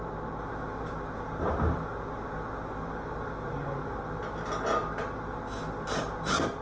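Steady low room hum with a dull knock about one and a half seconds in, then several short clicks and knocks near the end, as a cordless drill/driver is handled inside a medicine cabinet during installation.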